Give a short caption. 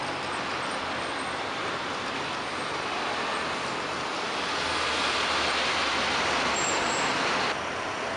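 Scania K230UB single-deck diesel bus driving off and passing, mixed with road traffic noise.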